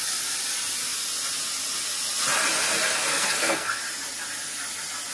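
Steady hiss of compressed air, likely the plasma cutter's air supply still blowing after the cut was stopped. About two and a half seconds in, a louder rush of air lasts about a second.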